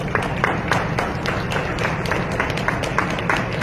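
Scattered clapping from spectators, a few hands at a time with irregular sharp claps, over a steady hum of the hall.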